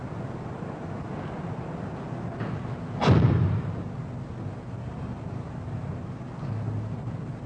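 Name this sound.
foot stomp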